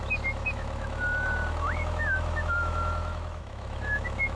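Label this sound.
tractor engine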